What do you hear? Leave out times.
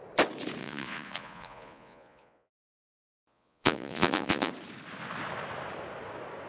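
Short-barrelled AR-15 pistols firing steel-cased .223 ammunition.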